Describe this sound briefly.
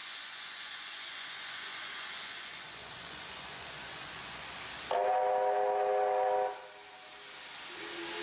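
Steam locomotive 3801 venting steam from its cylinder drain cocks with a loud, steady hiss.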